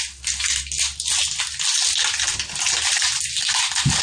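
Wrappers of Toxic Waste Nuclear Sludge chew bars crinkling as they are peeled and pulled open by hand, a busy irregular crackle throughout.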